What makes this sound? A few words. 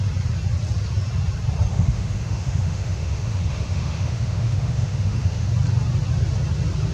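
background rumble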